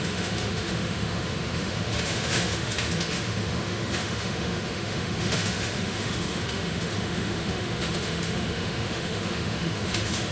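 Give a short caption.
Steady low hum of a kitchen appliance, with scattered light clicks, taps and rustles as gizzard is handled and added to a cooking pot.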